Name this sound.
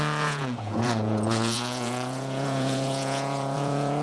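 rally car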